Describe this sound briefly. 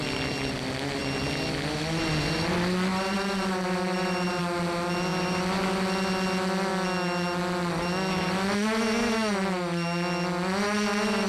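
FPV racing quadcopter's motors whirring in a steady drone.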